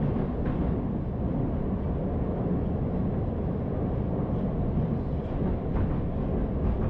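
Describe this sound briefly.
Moskva-2020 metro train running at speed through a tunnel, heard from inside the carriage: a steady loud rumble with scattered clicks from the wheels over the track.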